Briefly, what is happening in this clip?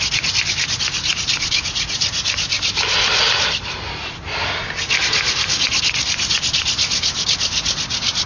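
Hand-drill friction fire: a dog fennel spindle spun between the palms, grinding into a loblolly bay hearth board with a fast, steady rasping.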